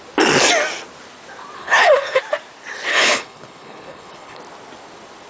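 Three short, breathy vocal bursts from a person, the second the loudest and falling in pitch.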